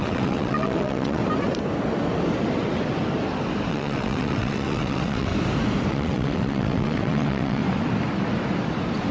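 Surf washing up a pebble beach in a steady rush: surge waves raised by glacier ice falling into the bay.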